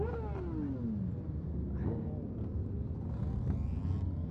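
Motorcycle engines running with steady low noise. In the first second one engine note rises briefly and then falls away in pitch.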